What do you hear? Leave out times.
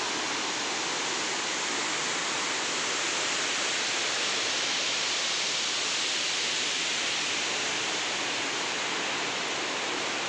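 Loud, steady rush of a mountain waterfall and the stream below it cascading over rocks.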